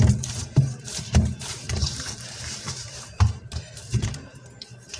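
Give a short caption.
Yeast dough being kneaded by hand in a stainless steel bowl.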